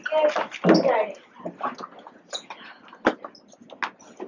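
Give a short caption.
A group of children getting up from the floor.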